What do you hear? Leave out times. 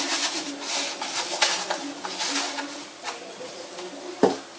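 Dough rolls tumbled in breadcrumbs inside a plastic tub: gritty rustling and scraping in several bursts as the tub is shaken and tilted.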